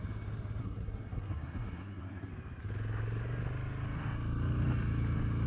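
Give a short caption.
ATV engine running under way on a dirt trail.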